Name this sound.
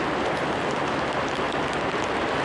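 rain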